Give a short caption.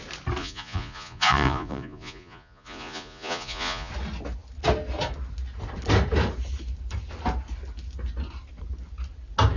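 Cooking handling sounds: scattered knocks and rustles of hands working a pot and dough.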